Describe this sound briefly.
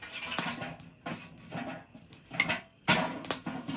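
Irregular knocks, clicks and clatter of kitchen utensils and cookware being handled.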